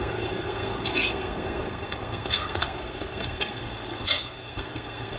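Metal fork and spatula clinking against a stainless steel frying pan as banana pieces are added to hot oil and caramelizing sugar: a few scattered clinks, the loudest about three and a half seconds in.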